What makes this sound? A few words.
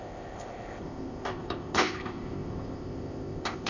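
ratchet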